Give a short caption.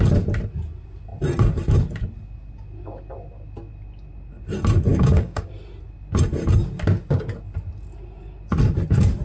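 Knife blade cutting baim fish (spiny eel) into pieces over a plastic bowl in a stainless steel sink: about six short bursts of knocks and clatter at uneven intervals, as the blade strikes and the pieces drop into the bowl.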